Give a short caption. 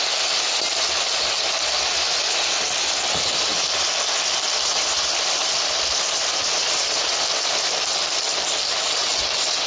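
Smoked beef and freshly added pumpkin leaves sizzling in an aluminium saucepan.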